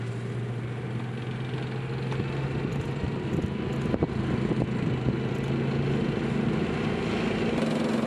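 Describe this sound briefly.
M1 Abrams tank driving by, its engine and tracks running steadily and growing louder.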